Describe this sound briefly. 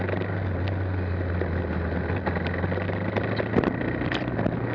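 KTM 390 Adventure's single-cylinder engine running at low, fairly steady revs on a dirt trail ride.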